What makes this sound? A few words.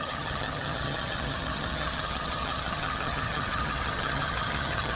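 diesel engine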